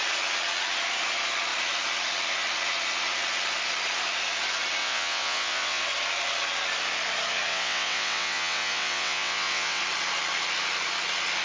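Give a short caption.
Kohler 135 kW natural gas generator set running steadily at constant governed speed, its Cummins G-855 inline-six gas engine giving a loud, even drone: a steady low hum under a broad hiss, with no change in speed.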